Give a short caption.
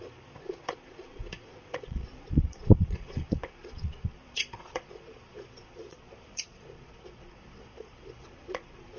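Close-miked chewing of boiled chicken and cabbage.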